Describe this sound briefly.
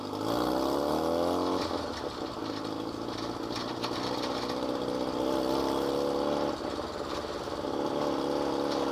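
Off-road buggy engine running steadily as it drives a dirt track.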